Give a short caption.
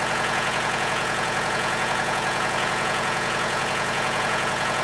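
Compact tractor engine running steadily, a constant low engine note with no revving.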